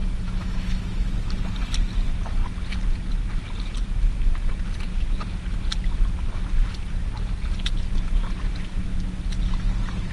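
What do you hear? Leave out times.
Kayak paddling on a lake: irregular small splashes and drips from the paddle over a steady low rumble.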